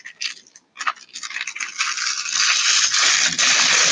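Clear plastic wrapping being pulled and peeled open by hand, crinkling. A few small clicks at first, then crinkling that grows louder from about one and a half seconds in.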